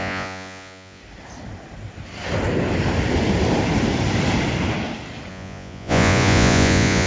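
Big sea waves breaking and washing up a sandy beach, the rush swelling and fading back in long surges, with a louder surge starting abruptly near the end. Wind blows on the microphone.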